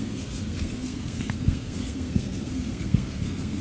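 Red marker pen writing on a whiteboard: faint, scattered scratching strokes as characters are written, over a low room hum.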